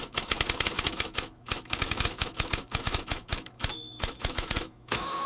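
Rapid typewriter-style key clacks, several a second, broken by short pauses, with a brief steady rasp about four and a half seconds in.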